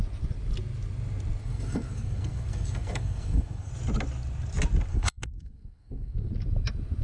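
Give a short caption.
Low, gusty rumble of wind buffeting the microphone, surging and easing, with small scattered clicks and rustles from hands handling wires and terminal connectors.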